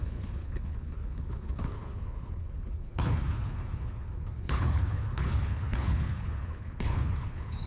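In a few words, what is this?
basketball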